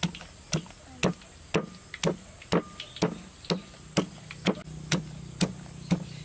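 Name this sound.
mortar and pestle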